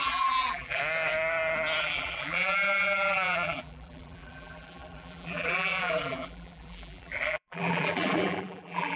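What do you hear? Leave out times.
A wolf howling, one long call that falls slowly in pitch.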